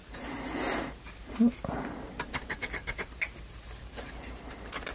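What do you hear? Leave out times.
Laser-cut plywood model parts being handled and fitted together.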